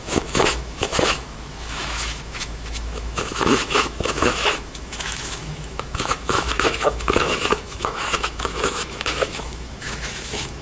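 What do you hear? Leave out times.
Hands squishing and scooping slime and foam-bead floam, making faint, irregular crackles and sticky clicks.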